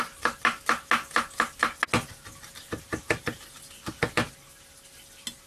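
Kitchen knife chopping garlic on a wooden cutting board: a quick run of about ten chops, some five a second, then a few softer chops, stopping a little past halfway.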